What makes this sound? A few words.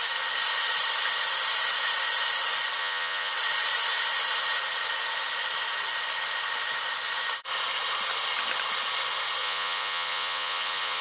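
hiss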